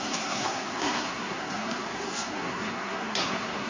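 Steady hiss and room noise in a hard-floored hall, broken by a few light, sharp clicks; the sharpest comes near the end.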